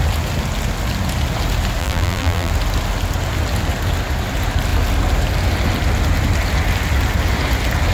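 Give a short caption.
Steady rain hiss with a low wind rumble on the microphone.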